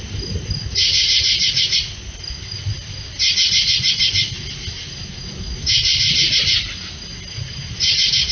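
Night insects calling in a repeating chorus: about one-second bursts of rapid high-pitched pulses come roughly every two seconds, over a faint steady high trill and a low background rumble.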